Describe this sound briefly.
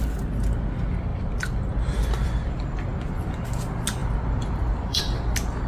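Eating sounds up close: chopsticks clicking as food is picked up and handled.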